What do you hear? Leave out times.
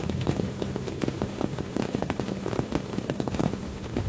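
Steady rain falling on lakeside grass, leaves and open water, with many close drops ticking sharply.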